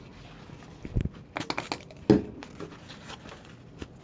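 Handling sounds as multimeter test leads are cleaned: a soft knock about a second in, then brief bursts of cloth rustling and rubbing as a probe is wiped with a cloth.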